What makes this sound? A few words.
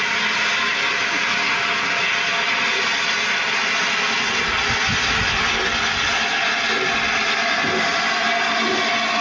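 steam locomotive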